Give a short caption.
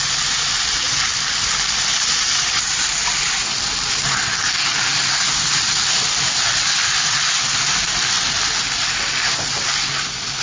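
Chowmein noodles and vegetables sizzling in a hot oiled wok as they are stir-fried with a spatula, a steady loud sizzle.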